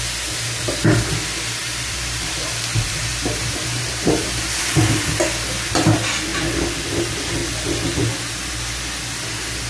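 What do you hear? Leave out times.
Marinated pork frying in hot oil in a metal wok with a steady sizzle, while a metal spoon stirs it and clinks and scrapes against the pans.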